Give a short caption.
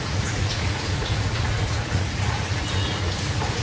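Flour-coated chicken pieces deep-frying in hot oil in a kadai, a steady sizzle full of small crackles and pops.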